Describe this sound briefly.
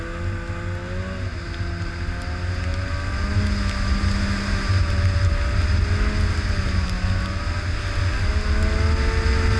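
Arctic Cat Firecat F6 snowmobile's two-stroke twin engine running at speed, its pitch rising and falling repeatedly with the throttle over a heavy low rumble.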